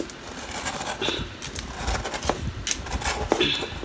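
Hands loosening a sponge cake from its round metal baking pan to unmold it: light scraping and scattered small taps against the pan.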